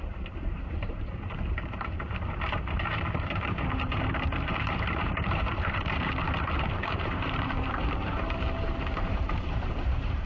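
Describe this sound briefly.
Automatic car wash heard from inside the car: water spray drumming on the windshield and roof, and spinning cloth brushes slapping and scrubbing across the glass over a low rumble.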